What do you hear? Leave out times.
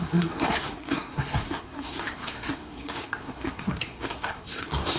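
Close-up eating sounds of spicy mixed noodles: chewing and wet mouth noises, with metal chopsticks clicking and scraping in a disposable bowl.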